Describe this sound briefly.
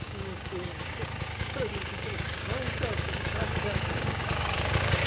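Off-road dirt bike engine approaching along a trail, growing steadily louder throughout.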